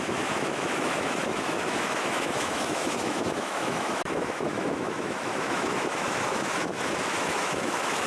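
Sea surf breaking and washing in the shallows, a steady rushing, with wind buffeting the microphone.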